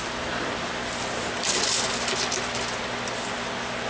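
A brief rattling clatter of small hard pieces being handled at a shotshell reloading bench, starting about one and a half seconds in and lasting about a second.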